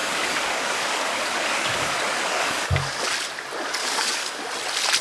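Shallow river water rushing over rocks, a steady hiss of flowing water. About three seconds in there is a single low thump, after which the water is quieter and boots splash as a wader walks through the shallows.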